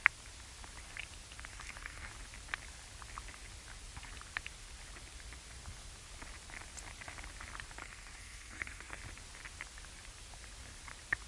Crabs in Salt Marshes
hydrophone recording of crabs in small body of water